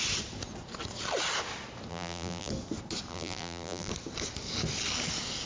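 Masking tape ripped off the roll in several quick pulls, with crinkling and rubbing as the strips are pressed down onto a motorcycle saddlebag lid.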